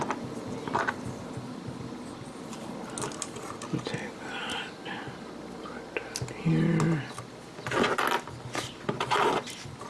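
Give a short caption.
Small plastic model-kit parts of a Bandai G-Frame Freedom Gundam being handled and pressed together.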